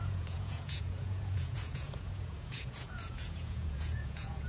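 Nestling birds in a burrow nest giving thin, very high squeaking chirps in quick groups of two or three, over a steady low hum.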